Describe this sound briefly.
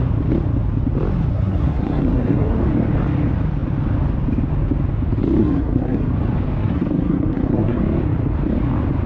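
Off-road dirt bike engine heard close up from the rider's helmet camera, running hard and rising and falling in pitch as the throttle is worked continuously over rough dirt and through tight woods, with occasional knocks.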